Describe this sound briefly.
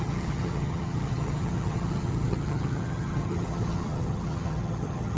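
A small motor launch's engine running with a steady low hum as the boat manoeuvres close by and pulls away, with churning wake water and wind on the microphone.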